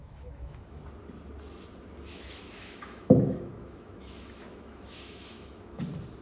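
Things being set down on a table: one sharp, loud knock about halfway through and a softer low thump near the end, with brief rustling hisses between.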